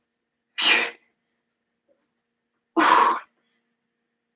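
A woman's two sharp, forceful exhales about two seconds apart. Each is a hard breath out with effort on one rep of a weighted crunch with a medicine ball.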